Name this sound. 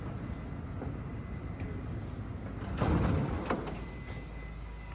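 subway train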